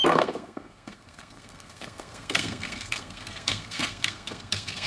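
A Groenendael's paws knocking on a wooden agility A-frame as it climbs and crosses it: a run of irregular knocks starting a couple of seconds in, after a single loud noise right at the start.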